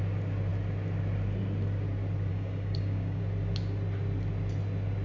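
A steady low hum runs through, with a few faint clicks of a metal skimmer handled over an aluminium frying pan, the first just after the start and others in the middle.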